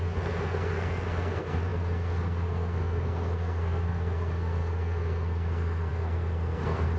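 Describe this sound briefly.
Steady engine and tyre noise inside a moving car's cabin: a constant low hum with road hiss that holds even throughout.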